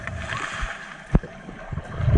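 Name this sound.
underwater digging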